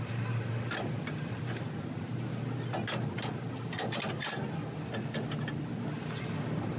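A steady low engine hum runs throughout, with several sharp metallic clinks and knocks from differential parts and tools being handled on a truck's rear axle housing; the loudest clinks come about four and a half seconds in.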